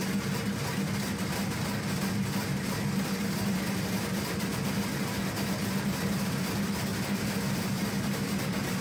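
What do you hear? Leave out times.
A group of Wolfauslassen bell-ringers swinging the large sheet-metal bells strapped to their fronts in unison, making a loud, continuous clanging din.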